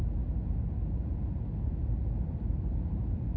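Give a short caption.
Steady low drone of airliner cabin noise in flight, the engines and rushing air heard from a window seat on the descent.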